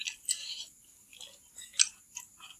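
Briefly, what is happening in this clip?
Close-miked mouth sounds of people eating chicken noodles.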